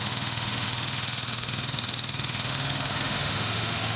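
Vintage Gravely walk-behind tractor with a rotary mower deck, its single-cylinder engine running steadily with an even pulse; the engine note shifts slightly about three seconds in.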